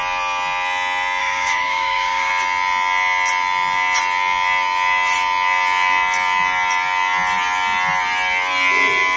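Electric hair clippers switched on and buzzing steadily as they cut hair at the side of the head.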